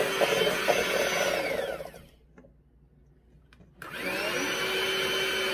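Electric mixer beating a cookie batter of butter, cream cheese, sweetener and egg. Its whine falls away and stops about one and a half seconds in, starts again with a rising whine about a second and a half later, and winds down again near the end.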